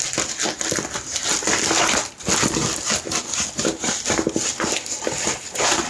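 Plastic film and canvas of a rolled diamond painting crinkling as they are unrolled and handled: a run of irregular crackles and rustles.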